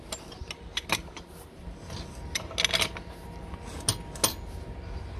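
Red pipe wrench biting and turning on a threaded cast-metal gas fitting clamped in a pipe vise, tightening the joint: a string of sharp metal clicks and clinks, with clusters about half a second in, around two and a half seconds in and about four seconds in.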